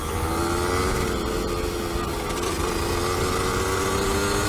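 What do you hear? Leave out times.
Yamaha DT125 YPVS two-stroke single-cylinder engine running on the move.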